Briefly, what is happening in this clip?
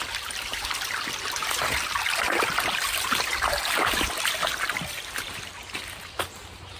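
Creek water trickling, with footsteps on wet ground.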